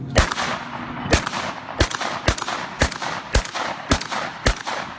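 Eight shots from a Vepr 12 semi-automatic 12-gauge shotgun fired in quick succession, about one every half second to second, each followed by a short echo.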